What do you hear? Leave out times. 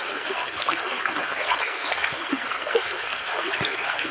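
Shallow river running over a low rock riffle, a steady rush and burble of water.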